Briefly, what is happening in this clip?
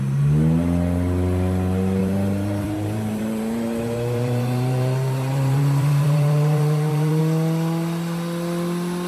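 Hyundai Grandeur 2.4 naturally aspirated four-cylinder running on a chassis dynamometer.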